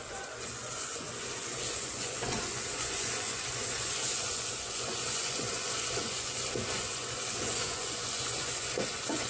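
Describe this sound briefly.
Boiled barbunya beans sizzling in hot tomato sauce in a steel pot as they are tipped in and stirred with a wooden spoon.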